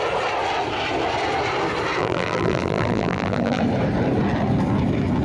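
Lockheed Martin F-16 Block 40 fighter jet flying a demonstration pass, its General Electric F110 turbofan making loud, continuous rushing jet noise. The sound drops lower in pitch about halfway through as the jet banks away.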